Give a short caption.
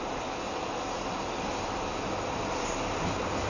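Sanriku Railway diesel railcar drawing into a station.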